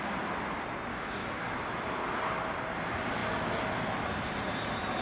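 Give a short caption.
Airbus A320 airliner on final approach with its landing gear down, passing low overhead.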